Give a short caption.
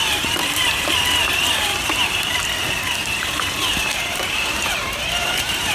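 Electric motor and gear whine of an RC scale crawler driving through shallow muddy water, the pitch wavering as the throttle changes.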